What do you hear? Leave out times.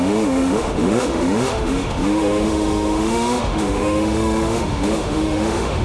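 Two-stroke KTM dirt bike engines revving up and down on a desert trail ride.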